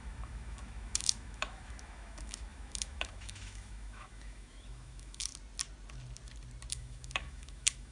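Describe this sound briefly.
Honeycomb beeswax sheet being pressed and rolled around a cotton wick by hand: scattered light clicks and crackles of fingers on the wax and the table, over a low steady hum.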